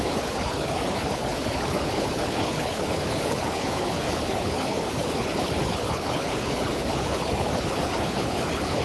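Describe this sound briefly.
Steady rush of falling water from a waterfall.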